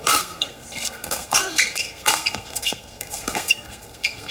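Pickleball paddles striking the hard plastic ball in a fast doubles rally: four sharp pocks about a second apart, the loudest just after the start, with softer taps between.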